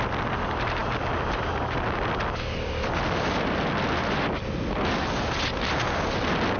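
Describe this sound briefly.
Heavy wind noise buffeting the camera microphone on a moving motorcycle, a loud, steady rush with no letup.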